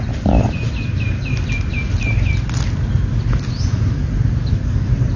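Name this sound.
bird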